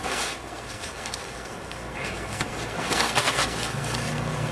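Gloved hands handling a metal outboard engine casting: a sharp click at the start, then scattered rustling and scraping, busiest around three seconds in.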